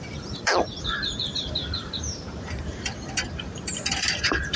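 Birds calling: a few short harsh calls near the start, then a quick run of high chirps, about six a second, lasting just over a second.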